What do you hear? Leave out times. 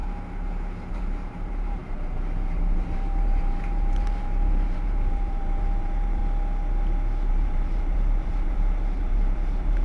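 Irisbus Citelis 18 articulated city bus idling at a standstill with a steady low engine rumble.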